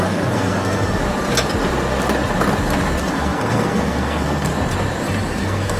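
Hawker-stall ambience: steady background noise and a low hum. A sharp clink comes about one and a half seconds in, and a lighter one shortly after.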